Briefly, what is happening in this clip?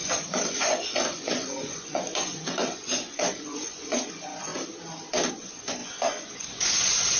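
Steel spoon stirring diced vegetables in a nonstick kadai, with irregular clinks and scrapes.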